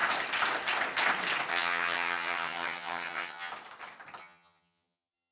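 Audience applauding after a closing speech. The clapping fades and cuts off to silence about five seconds in.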